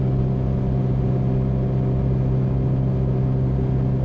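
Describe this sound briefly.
Car cruising at a steady speed on an expressway, heard from inside the cabin: a constant low engine and road drone that does not change.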